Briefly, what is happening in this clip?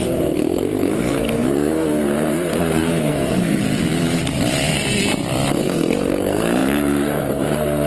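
Motocross bike engine heard close up from on board, running hard and revving up and dropping back again and again as the rider works the throttle.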